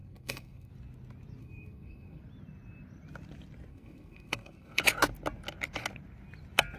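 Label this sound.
air rifle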